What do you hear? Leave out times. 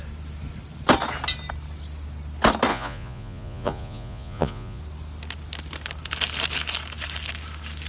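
A spade smashing a glass-fronted picture frame lying in the grass.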